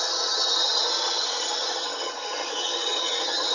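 Bench grinder wheel grinding the bevel of a spindle gouge held in a sharpening jig: a steady grinding hiss over the grinder motor's steady hum, as one wing of the gouge is sharpened.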